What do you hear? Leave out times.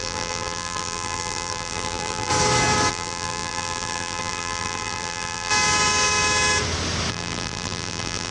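Street traffic running, with a vehicle horn sounding.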